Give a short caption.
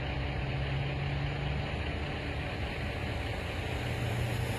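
A vehicle engine idling: a steady low hum that drifts slightly in pitch, over a constant hiss.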